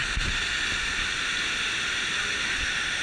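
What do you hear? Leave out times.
Waterfall rushing into a rock pool, a steady hiss of falling water heard through a GoPro's waterproof housing.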